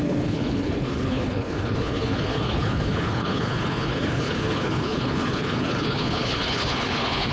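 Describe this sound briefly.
Airbus A321neo's turbofan engines running at taxi power, with a steady whine.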